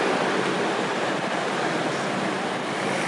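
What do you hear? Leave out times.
Road traffic: a slow line of cars and camper vans moving past close by with engines running, with indistinct voices of passers-by in the background.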